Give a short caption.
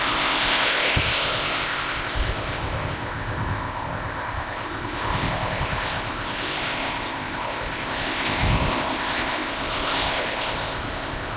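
Cars passing one after another on a wet road. Each pass is a hiss of tyres on water that swells and fades away, several times.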